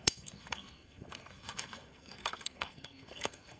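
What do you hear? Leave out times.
Outdoor village ambience: small birds chirping in quick repeated runs, with scattered knocks and clatters from work close by.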